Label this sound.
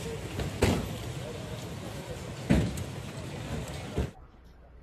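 car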